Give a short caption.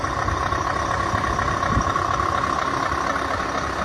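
Scania truck engine running with a deep, steady rumble.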